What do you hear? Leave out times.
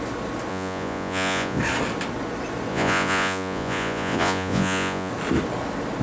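Handling noise: short rubs and scrapes with a few knocks as an acoustic guitar is picked up and brought onto the lap.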